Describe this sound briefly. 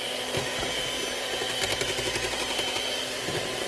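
Electric hand mixer running steadily at one speed, its beaters churning through thick chocolate cake batter, with a steady high whine from the motor.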